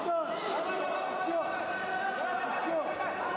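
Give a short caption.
Many voices shouting and calling out over one another, ringside shouting from spectators and corners at a kickboxing bout, echoing in a large hall. A few sharp knocks of blows are heard.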